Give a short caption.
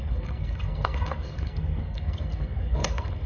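Small dogs eating: a Pomeranian licking wet food off a spoon and Shih Tzus chewing from their bowls, heard as scattered wet smacks and light clicks over a steady low hum.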